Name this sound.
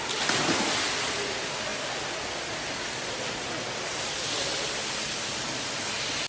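swimming pool splash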